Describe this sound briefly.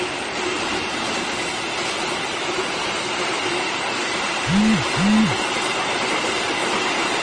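CC206 diesel-electric locomotive hauling a container freight train through a station at speed.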